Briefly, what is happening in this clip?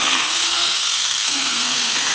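Makita cordless angle grinder fitted with a chainsaw bar-and-chain attachment, running and cutting through a log with a steady high-pitched rasp.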